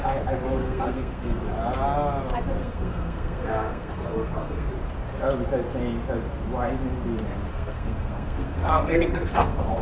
Muhlenberg College, West Chew Street, Allentown, PA, USA - In the Red Door
Muhlenberg students studying for finals in a study space the student union.